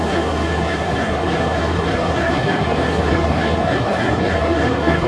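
Diesel railway engines running steadily: a constant low rumble with a thin steady whine over it.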